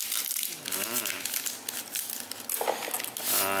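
Plastic noodle packet crinkling and rustling as it is cut open with scissors and handled, with short sharp crackles throughout.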